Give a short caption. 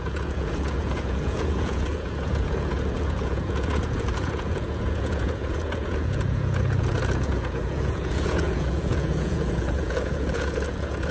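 Steady low rumble of a running motor vehicle.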